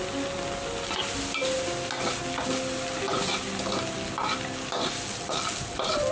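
Metal spatula stir-frying silkworm pupae in a metal pan: sharp scrapes and clinks of the spatula on the pan every half second to a second, over a steady sizzle.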